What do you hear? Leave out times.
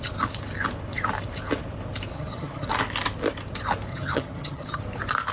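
Thin slabs of hard ice being bitten and chewed.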